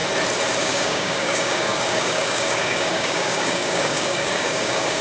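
Hands pressing and smoothing thin plastic covering film onto adhesive-sprayed wooden model wing frames: a light crackling, crinkling rustle with small clicks that comes and goes, over a faint steady hum.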